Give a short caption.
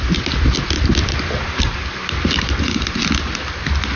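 Kitchen knife cutting into the hard rind of a whole pumpkin: an irregular run of short scraping cuts.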